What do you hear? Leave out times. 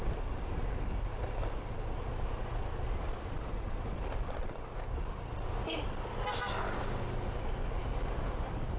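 Motorcycle riding downhill, its engine running under heavy wind rumble on the handlebar-mounted camera's microphone.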